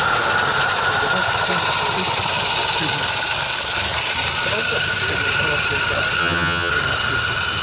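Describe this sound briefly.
Steady hiss of a 16mm-scale live-steam garden-railway locomotive hauling coaches past.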